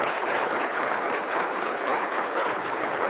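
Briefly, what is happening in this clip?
Audience applauding after a short silence.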